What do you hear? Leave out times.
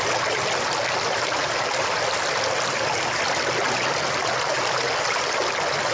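A shallow river flowing fast over riffles, making a steady, even rush of water with no single splash standing out.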